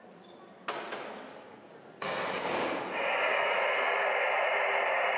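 A sharp knock, then a loud, steady crackling hiss that starts suddenly about two seconds in and cuts off abruptly about three seconds later, its echo dying away in the hall.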